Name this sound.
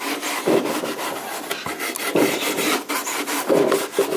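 steel wool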